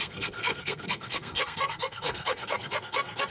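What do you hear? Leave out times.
Steel hand file rasping along a rosewood axe handle in repeated back-and-forth strokes, shaping the wood.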